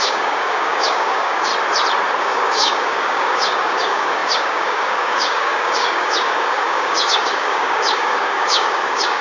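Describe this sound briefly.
Juvenile Eurasian tree sparrow chirping.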